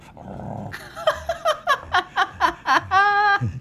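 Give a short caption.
A dog vocalising at someone.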